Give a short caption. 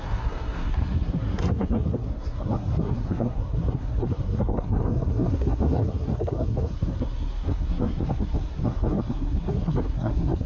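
A car driving slowly, its rumble mixed with wind buffeting the microphone.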